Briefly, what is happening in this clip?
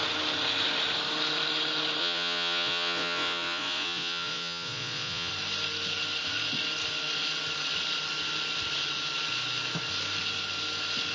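Countertop blender motor running steadily, liquidizing watermelon, orange and pineapple into a thin juice, with a constant whine over the churn of the fruit.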